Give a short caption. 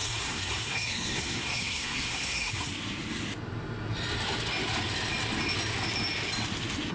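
Vacuum cleaner running steadily while its hose sucks up strings of bead garland, the beads rattling and clinking against the glass cups and through the nozzle.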